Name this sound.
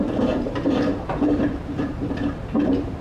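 container lid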